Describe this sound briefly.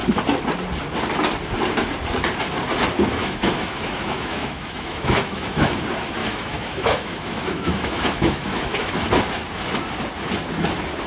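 Continuous hiss of gas from hoses inflating plastic packing bags, with irregular crinkles and slaps of the plastic bags being handled and set down.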